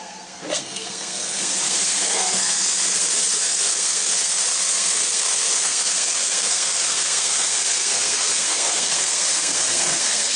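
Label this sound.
steam locomotive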